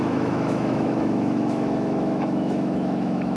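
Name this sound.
motorboat engine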